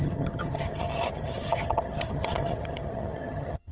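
Wind rumbling on the microphone, with a cluster of short squeaks and clicks about one and a half seconds in as a window is being pulled shut. The sound cuts off abruptly just before the end.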